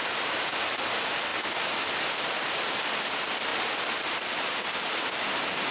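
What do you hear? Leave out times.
Heavy rain pouring steadily onto a concrete driveway and the leaves of a tree, a dense, even hiss.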